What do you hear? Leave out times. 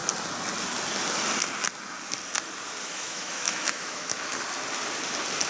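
N-gauge model trains running on plastic-roadbed track: a steady rolling whir of small wheels with frequent light clicks at the rail joints. It grows louder.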